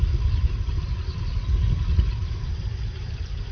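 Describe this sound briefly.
Low, gusting wind rumble on the microphone.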